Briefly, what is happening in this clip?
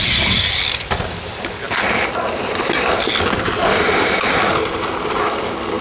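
A BMX bike's rear hub ratcheting as the bike coasts.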